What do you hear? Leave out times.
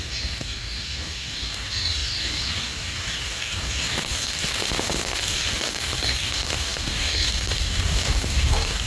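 Small birds chirping and singing, many short high calls all through, over a steady patter and hiss of light rain.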